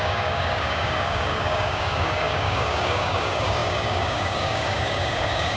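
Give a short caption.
Antonov An-225's six turbofan engines running at takeoff thrust during the takeoff roll, loud and steady, with a high whine that slowly falls in pitch as the aircraft moves off down the runway.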